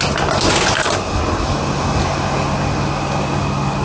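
Foil seasoning sachets crinkling as they are squeezed empty, a quick run of small crackly clicks for about a second. After that only a faint steady hiss remains.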